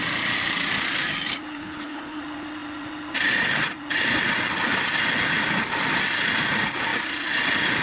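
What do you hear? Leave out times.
Wood lathe spinning a pine vase blank while a hand-held turning chisel cuts it: a steady hiss of shaving wood over the lathe motor's hum.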